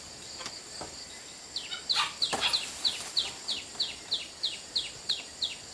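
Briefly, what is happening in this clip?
Outdoor ambience.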